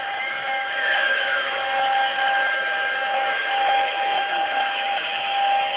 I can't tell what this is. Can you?
Some radio noise